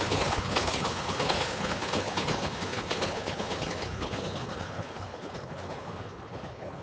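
JR 2700 series diesel express train passing close by, its wheels clicking over the rail joints. The sound fades steadily as the train pulls away.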